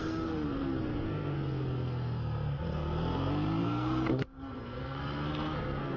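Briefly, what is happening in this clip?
Supermoto motorcycle engine at full race pace, its pitch repeatedly rising as it accelerates and dropping back as it brakes into corners.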